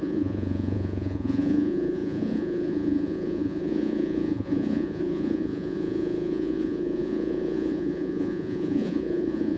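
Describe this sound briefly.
KTM 500 XCF-W single-cylinder four-stroke dirt bike engine running under load, its pitch rising and falling as the throttle opens and closes. Scattered short knocks are heard over the engine.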